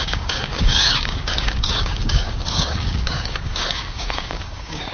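Ice-skate blades scraping and clicking on natural ice in short, irregular strokes, over a steady low rumble.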